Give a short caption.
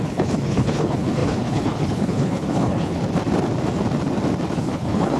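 Wind blowing across the camera microphone on the deck of a moving ship: a steady low rush of noise with no distinct events.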